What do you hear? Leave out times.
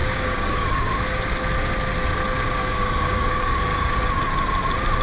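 VW Mk4 2.0L four-cylinder engine running.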